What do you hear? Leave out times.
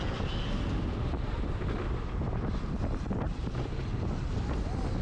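Wind buffeting the microphone and road noise from riding an electric dirt bike through city streets.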